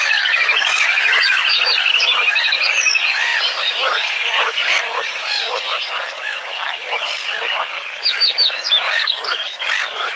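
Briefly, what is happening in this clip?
Little grebe trilling.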